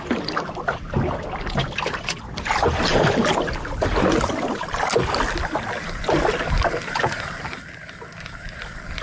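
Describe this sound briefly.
Scattered knocks and clicks of gear being handled in a small fishing boat.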